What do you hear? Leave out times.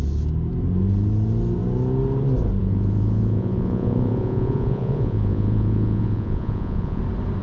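2022 Mini Cooper S's 2.0-litre four-cylinder petrol engine, heard inside the cabin, pulling up through the gears.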